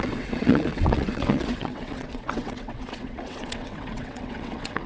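Mountain bike rolling over rocks: the tyres crunch and the bike rattles, with a few heavier knocks in the first two seconds and scattered sharp clicks after.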